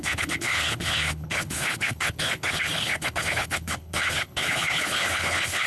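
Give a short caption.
Paint spray gun hissing as silver paint is sprayed onto a motorcycle drum-brake backing plate, the trigger worked in short bursts with many brief breaks.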